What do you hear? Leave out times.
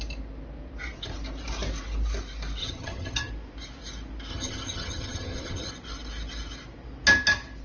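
A kitchen utensil stirring and scraping against cookware, with scattered sharp clinks and taps.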